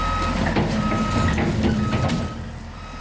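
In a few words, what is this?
wheel loader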